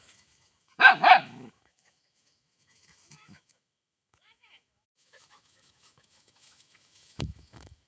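A dog barking: a quick run of two or three barks about a second in. A single thump near the end.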